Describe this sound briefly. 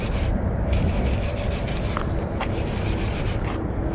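Wind buffeting a chest-mounted action camera's microphone as a steady low rumble, with irregular rubbing and scraping close to the mic.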